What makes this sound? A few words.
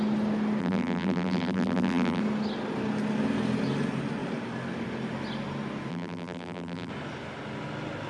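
ambient noise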